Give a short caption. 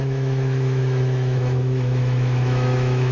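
Renault Clio Cup race car's engine heard from inside the cabin, running hard throughout. Its pitch rises and falls several times as the car accelerates and slows through slow corners.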